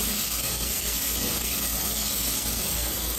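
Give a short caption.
Food sizzling in a hot pan on the stove.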